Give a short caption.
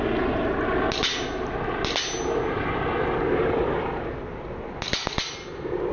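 Shots from a CZ Scorpion EVO 3 S1 semi-automatic .22 LR rimfire carbine fired at a steel sheep silhouette target, with the steel clanging as it is hit.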